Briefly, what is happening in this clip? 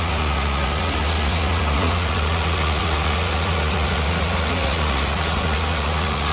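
Heavy diesel engine of earthmoving machinery running steadily with a deep hum.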